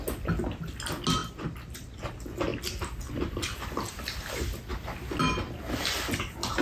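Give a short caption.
Spoons and chopsticks clinking and scraping against ceramic bowls as two people eat, with chewing in between. The clinks come irregularly.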